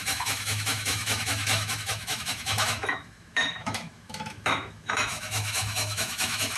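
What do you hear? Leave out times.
Garlic cloves being grated on a metal hand grater.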